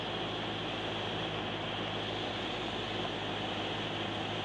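Steady drone of a Cessna 172's four-cylinder engine and propeller with airflow noise, heard inside the cabin on final approach.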